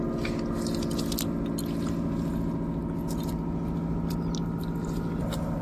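A steady, engine-like hum with a fine rapid pulse, and a few faint clicks over it.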